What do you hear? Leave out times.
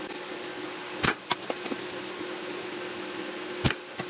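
A few sharp clicks and taps as a circuit board and tools are handled on a wooden workbench, four of them clearly heard, over a steady faint hum.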